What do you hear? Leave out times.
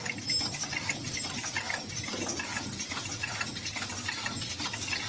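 Small automatic sachet packing machines for 0.5 g to 1 g salt or desiccant bags running together: a steady mechanical clatter of many quick clicks and rattles.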